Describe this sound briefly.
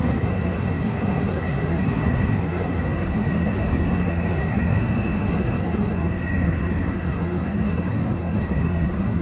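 Fire engine diesel engines running steadily at pumping speed to drive the hose and aerial-platform water jets: a constant low drone with a thin, steady high whine over it.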